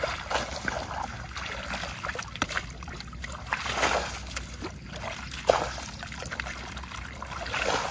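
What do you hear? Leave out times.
Water splashing and trickling as a gold pan is dipped into shallow pond water and poured over dug earth on a carpet sluice mat, washing the soil for gold.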